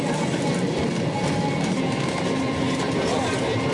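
A 1913 Oslo Sporveier tramcar running along the rails, heard from inside its wooden passenger saloon as a steady rolling rumble, with passengers talking over it.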